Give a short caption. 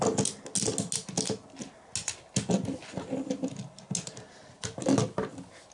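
Lego plastic parts clicking and rattling as rubber-tyred wheels are pushed onto the axles of a small Lego model, in an irregular run of sharp clicks.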